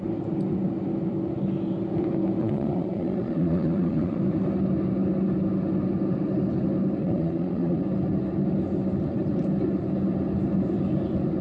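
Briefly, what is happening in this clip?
Small electric fan inside a homemade cardboard mini air conditioner switching on and running steadily, a motor hum with several steady tones over the rush of blown air.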